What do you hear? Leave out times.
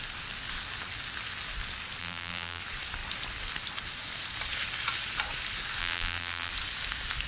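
Pork chops sizzling steadily in a grill pan of melting garlic-herb butter over wood embers.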